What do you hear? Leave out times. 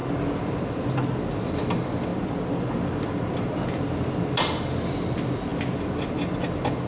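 Small metal clicks and ticks of a hand tool picking at the remains of a cotter pin in a tie rod end's castle nut, scattered.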